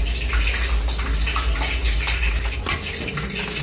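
Paneer cubes frying in hot oil in a metal kadai, a steady sizzle, with a metal skimmer clinking against the pan a few times. A low hum underneath cuts off about three seconds in.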